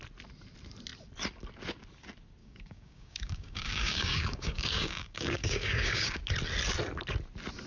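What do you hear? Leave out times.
A person biting into and chewing juicy watermelon, with wet crunching.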